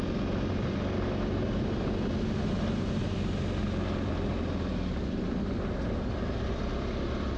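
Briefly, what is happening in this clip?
Motorcycle engine running while riding, under a steady rush of wind noise; the engine note shifts a little now and then.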